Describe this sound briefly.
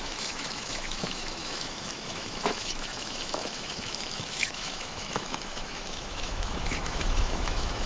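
A faint, steady rushing hiss of outdoor ambience with a few soft clicks.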